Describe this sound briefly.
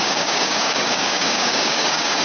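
Large waterfall pouring over a rock ledge into a pool: a steady, dense rush of falling water with no let-up.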